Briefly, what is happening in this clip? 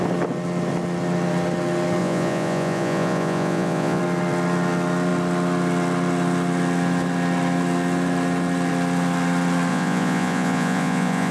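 Motorboat's outboard engine running steadily at cruising speed, over a steady rush of wind and water.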